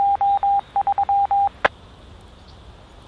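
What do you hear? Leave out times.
Scanner radio sending a Morse-code-style station ID: a string of short and long beeps at one steady pitch, grouped with longer gaps between them.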